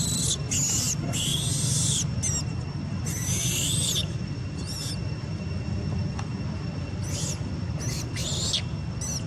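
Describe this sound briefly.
Infant long-tailed macaque screaming in distress after being bitten.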